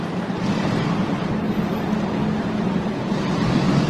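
Seagrave fire engine's diesel engine running as a steady low hum, over city street traffic noise.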